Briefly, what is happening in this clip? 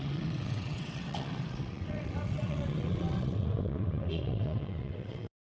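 Street-side background noise: people talking over a steady, low engine-like hum.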